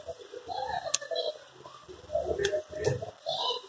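Scissors snipping excess grosgrain ribbon, with a few light clicks of handling, under faint cooing from a bird such as a dove.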